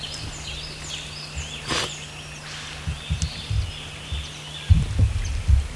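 Outdoor ambience with birds chirping intermittently over a steady high background hum, and irregular low rumbling thumps in the second half that are the loudest sound.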